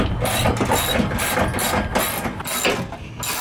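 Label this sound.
ratchet wrench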